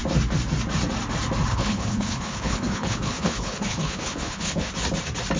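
Paintbrush loaded with oil paint brushing back and forth across a gesso-primed canvas in quick crisscross strokes, several strokes a second.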